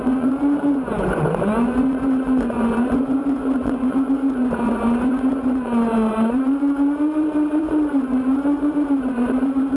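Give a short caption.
Twin 70 mm electric ducted fans of an RC Apprentice model plane running at low power on the ground, their whine dipping in pitch and climbing back again and again as the throttle is eased off and opened up.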